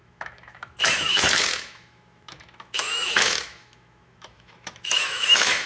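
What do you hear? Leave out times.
Cordless impact wrench driving lug nuts onto a wheel.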